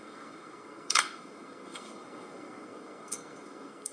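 Small lens parts being handled on a tabletop: a sharp click about a second in, the loudest sound, and a smaller click near the end, over a faint steady room hum.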